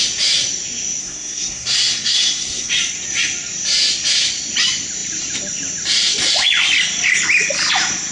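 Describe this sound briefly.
Amazonian forest birds calling: many short repeated calls and a few long whistles that fall steeply in pitch, over a steady high-pitched insect drone.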